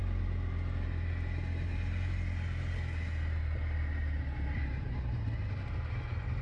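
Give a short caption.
Polaris RZR side-by-side's engine running on a rough dirt trail, its drone rising and falling with the throttle, heard from the driver's seat.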